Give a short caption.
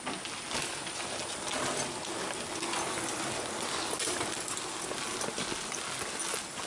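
Footsteps on a paved path: irregular scuffs and clicks.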